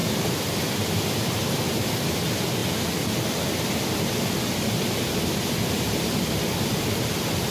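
Steady rush of a small, shallow stream flowing over a riffle, an even hiss-like noise that holds at one level throughout.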